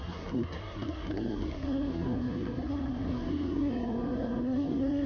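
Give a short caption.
Enduro dirt bike engine heard from the rider's helmet, revving up and dropping back again and again as the rider accelerates, shifts and slows over rough track.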